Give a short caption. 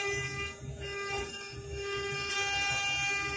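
Multi-spindle CNC router's four spindles running and cutting into a wooden board.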